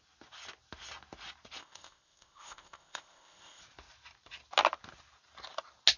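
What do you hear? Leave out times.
Paper stickers handled with hands and tweezers: sticker paper rustling, peeling and crinkling, with scattered sharp clicks and taps.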